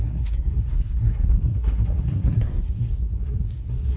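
Steady low rumble of outdoor street noise, with a few faint knocks over it.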